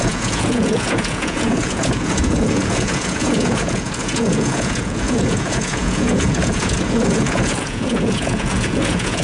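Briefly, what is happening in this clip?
Torrential thunderstorm rain drumming hard and steadily on the roof and windshield of a car, heard from inside the cabin as a dense, unbroken patter of impacts.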